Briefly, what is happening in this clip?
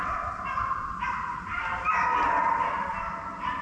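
A pack of beagles baying together in overlapping, drawn-out cries while running a rabbit.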